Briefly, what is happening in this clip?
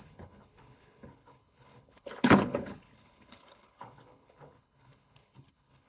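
Wrench and metal fittings clinking and knocking in scattered sharp strikes as a 3/4-inch boiler drain valve is worked off and onto a steam boiler's drain pipe.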